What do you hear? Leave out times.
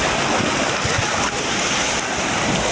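River ice break-up: churning floodwater carrying ice floes and debris against the bank, a steady loud rush with heavy wind noise on the microphone.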